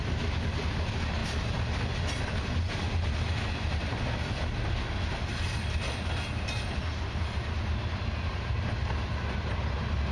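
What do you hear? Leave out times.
Freight cars of a long mixed freight train rolling past, with a steady rumble and clatter of steel wheels on the rails from the covered hoppers and tank cars at the tail of the train.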